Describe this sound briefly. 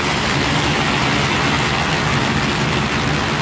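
Heavy rain falling steadily on an umbrella held overhead.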